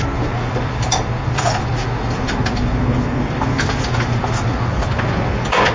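Packing material being pulled off a new bicycle and handled, with scattered light rustles and clicks over a steady low hum, and one sharp knock about five and a half seconds in.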